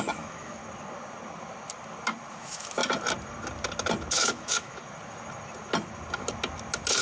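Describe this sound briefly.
Tool work loosening the pump's belt-tensioning base-plate bolt: scattered metallic clicks and knocks.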